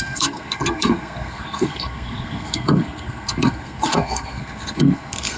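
Small metal pick tool clicking and scraping against the metal retaining clip on a trunk gas strut's ball-socket end as it is pried loose: a string of irregular sharp clicks.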